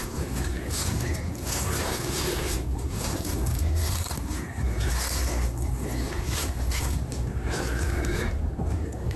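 Footsteps through dry fallen leaves: faint, irregular crunches and rustles, about one a second.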